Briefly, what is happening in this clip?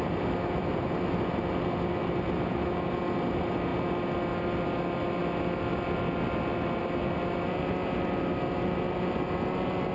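Zephyr FPV flying wing's electric motor and propeller heard from its onboard camera: a steady, loud whine with a rush of wind.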